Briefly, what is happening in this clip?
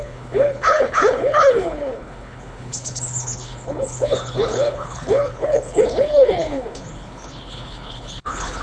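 Barred owl hooting in three bouts of rhythmic hoots, each ending in falling, drawn-out notes: the 'who cooks for you' call.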